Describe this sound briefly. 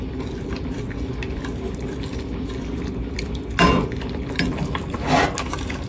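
A metal ladle clinking and scraping against a glass mixing bowl and a stainless steel saucepan, with a few sharp knocks.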